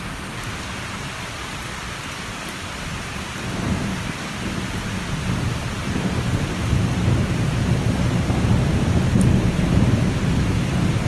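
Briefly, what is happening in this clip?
Heavy rain falling steadily, with thunder rumbling low.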